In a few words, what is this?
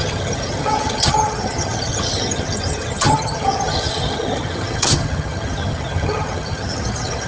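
ambience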